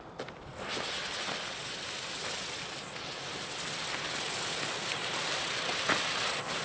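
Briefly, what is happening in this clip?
Comet Silberwirbel spinner firework.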